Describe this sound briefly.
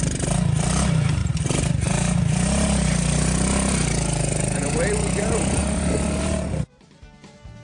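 Lifan 125cc single-cylinder four-stroke engine in a Honda SL70 minibike idling steadily as it warms up after its first start of the day.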